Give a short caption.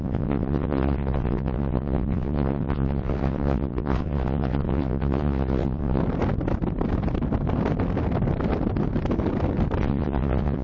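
Wind buffeting the microphone of a camera mounted on the outside of a moving car: a steady, loud rushing and fluttering, with the car's road noise underneath.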